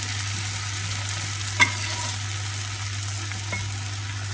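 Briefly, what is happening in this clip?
Hot puff-pastry şöbiyet sizzling as cold sugar syrup is ladled over it; the hiss slowly dies away as the syrup soaks in. A few sharp clinks of the metal ladle against the glass dish.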